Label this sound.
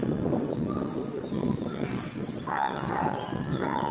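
dog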